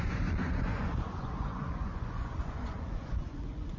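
Wind rumbling on a phone's microphone, with a soft hiss that fades away over the first two seconds.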